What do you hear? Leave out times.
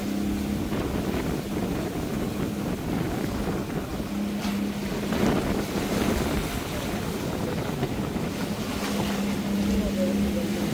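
Small motorboat running at speed over choppy river water: a steady engine drone, with wind buffeting the microphone and water splashing against the hull.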